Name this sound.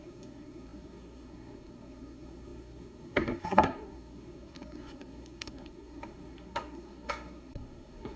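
liquid pouring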